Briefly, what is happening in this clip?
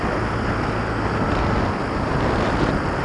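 BMW R1150GS Adventure's boxer-twin engine running under the rider, its note sliding slowly up and down with the throttle.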